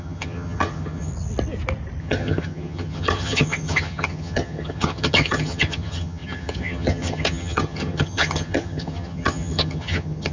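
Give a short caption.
Pickleball paddles hitting a hard plastic ball in a volley rally.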